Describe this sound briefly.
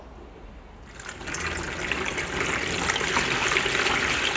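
A cloth rubbing over a wooden knife handle in stretches.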